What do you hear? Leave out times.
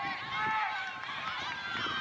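Several voices shouting over one another, in short rising-and-falling calls: players and spectators yelling during play in a soccer match.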